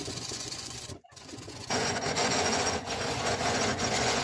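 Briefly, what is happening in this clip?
Rusty steel cleaver blade being rubbed down by hand with an abrasive, a steady scraping in short spells that break off abruptly.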